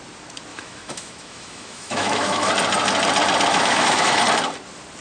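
Bernina sewing machine stitching a hem in two runs: it stops just after the start, and after a pause with a few faint clicks it starts again about one and a half seconds in and runs steadily for about two and a half seconds before stopping.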